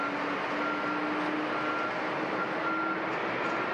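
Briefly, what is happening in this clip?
Jet airliner engines running with a steady whine over a rush of noise.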